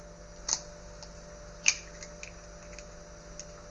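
Light, scattered clicks and taps of eggshell halves being handled while an egg yolk is separated from the white, with two slightly sharper clicks about one and two seconds in, over quiet room tone with a faint mains hum.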